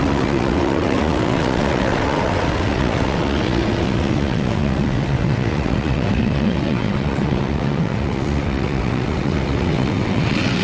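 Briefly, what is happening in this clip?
British Rail Class 37 diesel locomotives, English Electric V12 engines, hauling a test train past: a loud engine drone as the leading locomotive goes by.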